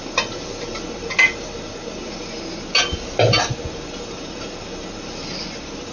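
A metal spoon clinking against stainless-steel utensils, a steel bowl and an idli mould plate, while idli batter is scooped and spooned into the mould. Four separate clinks, the loudest two close together about three seconds in.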